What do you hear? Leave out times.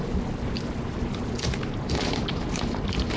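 A person chewing Lay's potato chips close to a microphone: irregular crisp crunches throughout, with a few louder bites.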